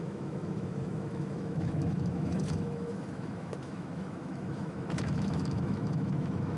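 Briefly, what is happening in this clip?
Car driving, heard from inside the cabin: steady low road and engine noise.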